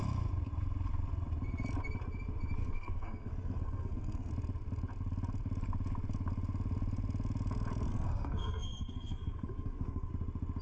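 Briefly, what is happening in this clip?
Motorcycle engine running steadily while riding, a continuous low drone, with a few brief high-pitched tones over it.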